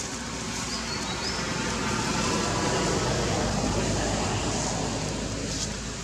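A motor vehicle passing by, growing louder to a peak about four seconds in and then fading.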